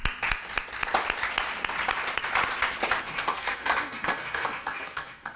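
Audience applauding. A few loud, evenly spaced claps stand out at first, about four a second, over many hands clapping, and the applause dies away near the end.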